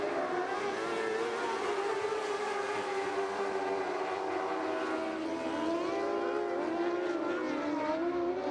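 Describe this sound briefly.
Several motorcycle-engined dwarf race cars running hard on a dirt oval. Their engines overlap, each pitch rising and falling again and again as the cars lap.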